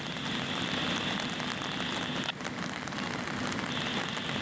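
Steady drone of a running engine on the fireground, such as a fire apparatus, with a hiss over it and a single sharp click about two seconds in.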